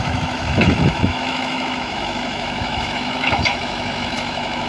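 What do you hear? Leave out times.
Komatsu PC78UU mini excavator's diesel engine running steadily.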